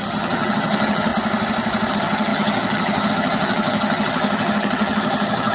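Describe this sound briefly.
A heavy truck's diesel engine running steadily while it maneuvers the Hammar side-loader.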